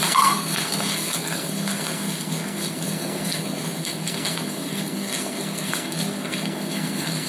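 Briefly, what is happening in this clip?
Hands lathering and rubbing a wet Yorkshire terrier's coat in a shower tray: a steady soft wet crackling and squishing, broken by short clicks and knocks.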